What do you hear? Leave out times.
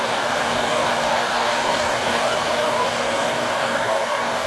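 Small electric blower with a narrow nozzle running steadily, blowing air across wet alcohol ink: a constant rushing hiss over a faint hum.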